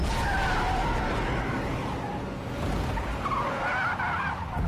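Car tyres squealing in a skid, two wavering screeches, one near the start and a stronger one about three and a half seconds in, over a low rumble.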